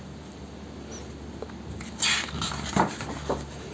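Soft rustling of a paper picture-book page being turned and smoothed flat by hand, a few faint brushing sounds starting about halfway through after near silence.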